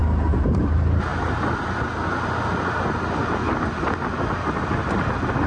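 Can-Am side-by-side UTV driving across grass, with a steady engine hum. About half a second in, the sound changes to a steady rush of tyre and wind noise heard close to the front wheel. Near the end it goes back to the engine hum.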